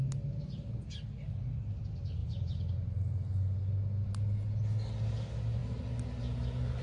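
A steady low motor drone, engine-like and holding an even pitch, with a few faint sharp clicks.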